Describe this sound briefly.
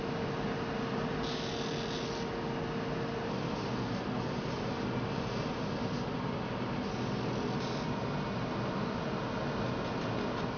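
Stainless steel scissor blades being ground on a spinning grinding wheel: a steady rasping grind over machine hum, its high hiss changing abruptly several times.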